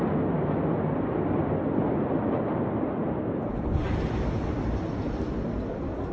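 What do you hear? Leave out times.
A steady loud rushing noise.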